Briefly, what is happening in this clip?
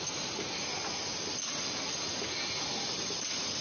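Automatic bottle filling and capping machine running: a steady mechanical clatter with a hiss of compressed air.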